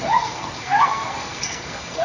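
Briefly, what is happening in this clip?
Geoffroy's spider monkey calls.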